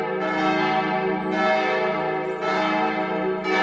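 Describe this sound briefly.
Partial peal of several church bells of a Catholic church, swinging together, their strikes overlapping in steady continuous ringing.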